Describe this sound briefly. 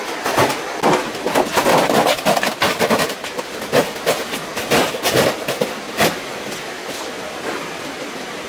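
Stones clacking and clattering against one another as they are gathered and loaded into a wheelbarrow.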